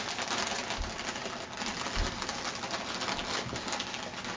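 Foil snack-chip bag crinkling and rustling in the hand: a steady run of quick, dry crackles.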